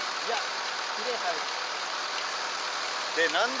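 Kubota ARN460 combine harvester's diesel engine running steadily as the machine travels along the road. A voice speaks briefly now and then, and louder near the end.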